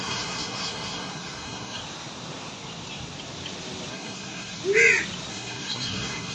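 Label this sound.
animal call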